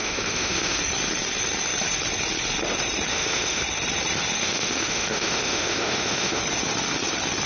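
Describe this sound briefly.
A ground fountain firework: its lit fuse burns quietly.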